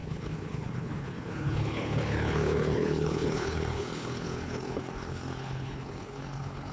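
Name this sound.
vehicle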